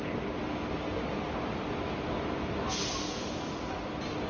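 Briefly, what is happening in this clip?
Steady machinery drone of an idling WAP-4 electric locomotive standing at the train, with a steady hum.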